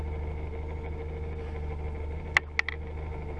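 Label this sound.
boat motor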